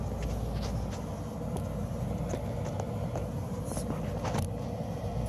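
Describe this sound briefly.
Steady low rumble of outdoor rooftop background noise. A few faint light clicks come through it as needle-nose pliers squeeze electrical spade terminals tight.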